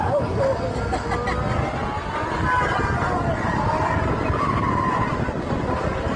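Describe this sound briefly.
Loud soundtrack of an arcade motion-simulator ride, continuous throughout, mixed with riders' voices and laughter that rise and fall in pitch.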